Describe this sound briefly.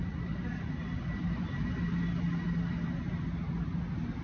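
Steady rumble and low machine hum of a railway platform, such as a stopped train or station machinery running.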